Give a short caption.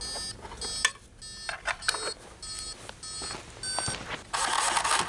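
A 1/5-scale Losi 5T RC truck's 30.5cc Zenoah two-stroke engine is pull-started with clicks and several sharp yanks of the recoil cord.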